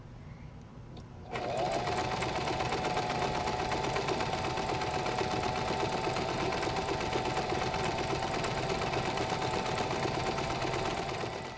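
Singer electric sewing machine starting up about one and a half seconds in, quickly coming up to speed and then running steadily while stitching a seam through dark fabric: a steady motor hum over the fast, even chatter of the needle. It eases off near the end.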